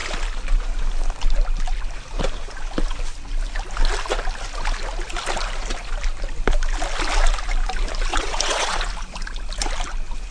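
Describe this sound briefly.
Lake water splashing and sloshing in irregular bursts as cans of beer are pulled out of the water at the shore, over a constant low rumble.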